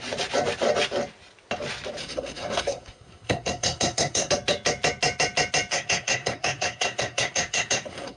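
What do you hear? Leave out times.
Ball-pein hammer tapping rapidly on gasket paper laid over a two-stroke engine cylinder's flange, cutting out a new gasket by hammering the paper against the metal edge.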